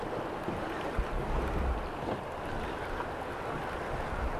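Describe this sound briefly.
Wind gusting on the microphone over a steady wash of river water.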